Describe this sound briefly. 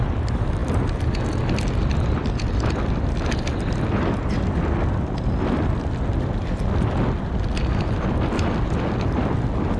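Bike rolling fast over a dirt trail covered in fallen leaves: a loud, steady rumble of wind on the microphone and tyre noise, with scattered crackles of dry leaves.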